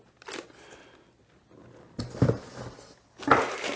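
Rustling and crinkling of packing material and cardboard as parts are handled in a box, in a few short bursts.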